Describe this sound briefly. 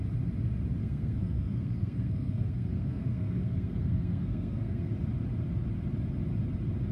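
Steady low rumble of a Boeing 737-800's CFM56-7B engines and rushing airflow heard inside the passenger cabin during the descent on approach.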